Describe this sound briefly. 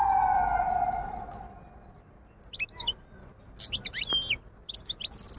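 Goldfinch hybrid singing in its cage: scattered short chirps.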